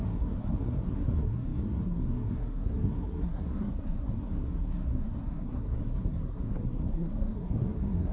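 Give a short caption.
Ford Ranger Raptor pickup driving in Baja mode, its engine note climbing and falling slowly as it accelerates and eases off, over a steady heavy rumble.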